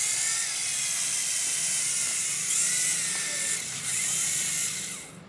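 The electric motors and rotors of a V-Max HX708 two-channel toy RC helicopter whirring in flight, with a high whine that wavers up and down as it is steered. The whirring cuts off about five seconds in as the motors stop.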